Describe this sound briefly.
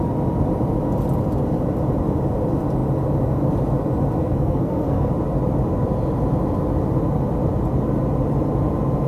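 Cabin noise of a Boeing 737 MAX 8 in the climb, heard from a window seat by the wing: the steady rush of its CFM LEAP-1B engines and the air outside, with a faint whine that slowly rises in pitch.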